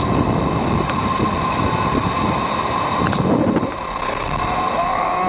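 Wind buffeting the microphone of a camera mounted on a SlingShot ride capsule as it swings through the air, a loud rushing that swells and eases, with a steady high tone and a few light clicks.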